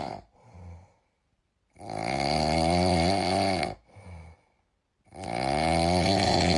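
Loud snoring: three long drawn-out snores, each followed by a shorter, softer breath, cutting off abruptly about six and a half seconds in.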